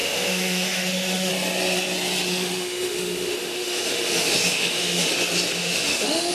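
Modified diesel pickup engine running flat out under full load as it drags a weight-transfer pulling sled, a steady high drone. A higher wavering tone joins in near the end.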